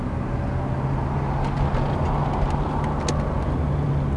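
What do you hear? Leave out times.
Car engine and city traffic recorded from a moving car: a steady low engine hum that shifts in pitch as the car speeds up and slows, with other vehicles passing.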